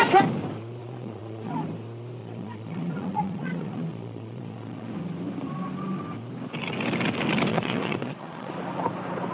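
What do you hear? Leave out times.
Engine of an early-1930s open touring car running steadily as it drives, heard on a worn old film soundtrack.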